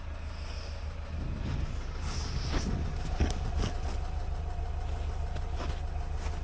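Lada Niva VAZ-21213 engine idling steadily, with a few sharp knocks and crunches of footsteps on the snowy ground from about two and a half seconds in.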